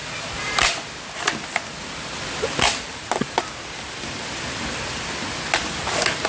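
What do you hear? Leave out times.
Hard plastic toy guns being handled.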